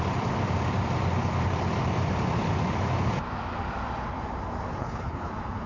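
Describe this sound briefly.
Steady rumble of idling vehicle engines mixed with roadway noise.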